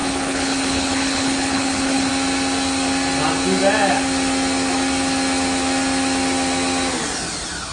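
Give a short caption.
Electric pressure washer motor and pump running on a triac speed controller, a steady whine with the hiss of misting nozzles spraying.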